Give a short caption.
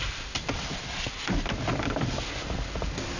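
A few sharp plastic clicks and light rattles.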